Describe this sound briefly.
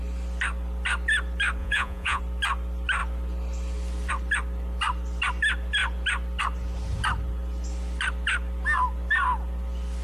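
Gray fox pup distress calls blown on a mouth diaphragm predator call: short, sharp yelps in quick irregular runs.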